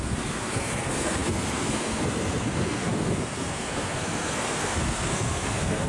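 Heavy ocean waves breaking and churning against a rocky shore.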